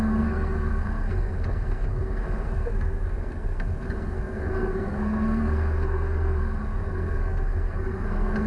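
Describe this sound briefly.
An engine running steadily throughout, its pitch lifting slightly and easing back several times as the revs rise and fall.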